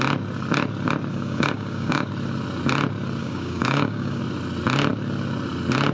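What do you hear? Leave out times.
Heavy truck engine running at idle.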